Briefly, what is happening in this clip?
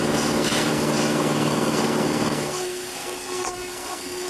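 Milling machine running with a small 45-degree chamfering cutter cutting a chamfer along the edge of a metal block as the table feeds past, a steady machine hum.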